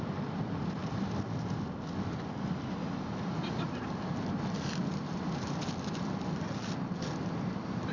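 Steady low rumble of a car's engine and road noise, heard from inside the cabin, with a few faint crackles.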